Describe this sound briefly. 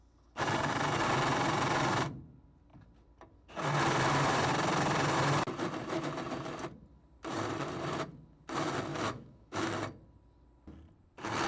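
Milwaukee M18 cordless drill boring a hole through a steel truck frame rail.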